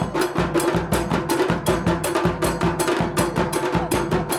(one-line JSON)
{"title": "Rond de Energiecentrale, Segbroek, The Netherlands - Brassband tijdens Buurtfeest De Verademing", "date": "2012-05-12 14:42:00", "latitude": "52.07", "longitude": "4.29", "altitude": "1", "timezone": "Europe/Amsterdam"}